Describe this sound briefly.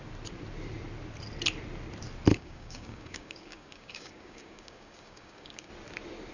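Mostly near silence with scattered faint clicks and taps of a hard plastic toy figure being handled and mouthed by a cat.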